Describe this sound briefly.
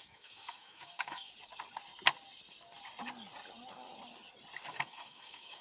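Hoopoe nestlings begging for food: a continuous chorus of high, rapidly wavering cheeps, with a few soft clicks and taps among them.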